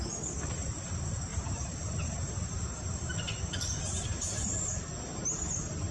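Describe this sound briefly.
Steady high-pitched drone of insects.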